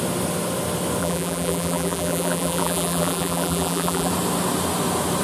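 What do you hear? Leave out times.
Steady indoor hum and hiss, with a faint constant tone.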